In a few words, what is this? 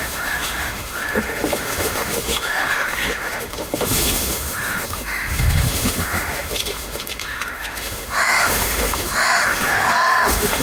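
crow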